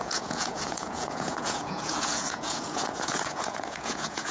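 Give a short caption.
Stiff glossy origami paper rustling and crinkling as fingers fold and tuck the paper modules into a cube, with many small irregular clicks and crackles throughout.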